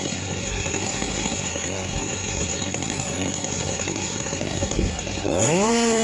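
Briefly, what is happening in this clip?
Chainsaw cutting into the trunk of an ash tree at its base: after a quieter steady stretch.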